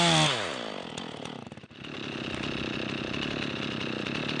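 Two-stroke chainsaw revving freely at high throttle, not cutting. The throttle is released about half a second in, the revs fall away over about a second, and the saw then settles to a steady idle.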